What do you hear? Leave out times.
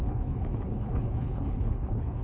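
Steady road noise of a car driving at highway speed, heard from inside the cabin: a constant low rumble of tyres and engine with a fainter hiss above it.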